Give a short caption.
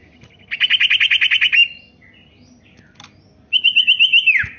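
Common iora singing in a series of about eight short phrases with pauses between them: quick falling trills, buzzy trilled notes and rising notes.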